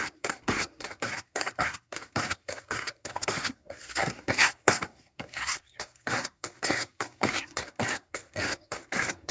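Spreader scraping and folding car body filler (putty) on a mixing board in quick, even back-and-forth strokes, about four or five a second: the filler being mixed to an even paste before it is spread.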